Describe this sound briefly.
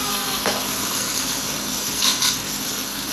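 Chunks of deer meat sizzling steadily as they fry with onions in oil in a pot, while a metal ladle stirs, scraping and clinking against the pot a couple of times.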